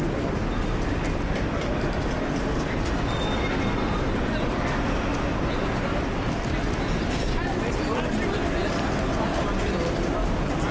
Hamburg Hauptbahnhof - central station walk
Hamburg Hauptbahnhof, main station, walking from the upper level down to the platform
(Sony PCM D50, Primo EM172)
Hamburg, Germany, 26 January 2019, 19:30